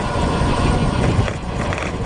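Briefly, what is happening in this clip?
Wind rushing over the microphone of a bike-mounted action camera, with road bike tyre noise on asphalt, at about 40 to 54 km/h. Loud and steady throughout.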